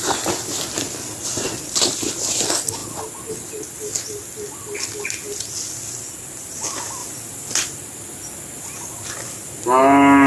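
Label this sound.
animal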